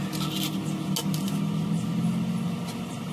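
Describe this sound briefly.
Cordless drill running on a plywood drawer box.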